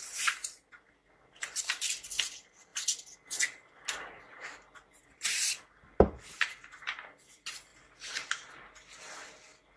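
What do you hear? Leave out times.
Kraft-paper envelopes being handled: repeated rustling and crinkling of stiff paper.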